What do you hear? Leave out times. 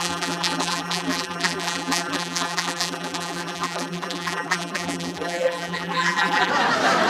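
Studio audience drumming their hands on their laps in a drum roll, a fast patter of slaps.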